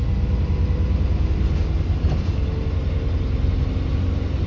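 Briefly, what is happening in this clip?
Dennis Enviro 400 double-decker bus driving, its diesel engine and road rumble running continuously with the engine note slowly rising and falling. A few short knocks and rattles.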